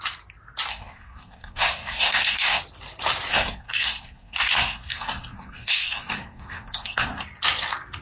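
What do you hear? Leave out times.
Dry leaf litter crunching and dry twigs snapping: a run of sharp, irregular cracks, some in quick clusters.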